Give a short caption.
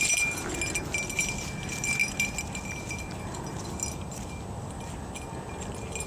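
A small bell on a hunting dog's collar ringing in quick, irregular jingles as the dog moves.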